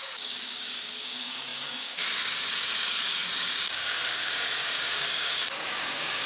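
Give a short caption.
Power tool with an abrasive cutoff wheel grinding through the rusted steel tubing of a truck ladder rack, a steady hissing grind whose motor note sags and recovers a few times under load.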